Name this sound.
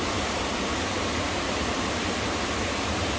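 river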